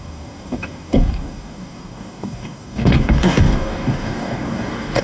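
Automatic rollover car wash heard from inside the car: one sharp thump about a second in, then a quick cluster of knocks and clunks about three seconds in, followed by a steady hiss.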